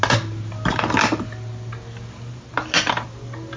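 Makeup containers being handled and set down on a table: a knock near the start, a short run of clatter about half a second in, and the sharpest knock about two and a half seconds in.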